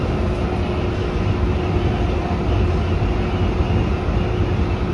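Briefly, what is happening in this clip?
Tobu 50000-series electric train running at speed, heard from inside the driver's cab: a steady rumble of wheels on the track with a steady motor hum.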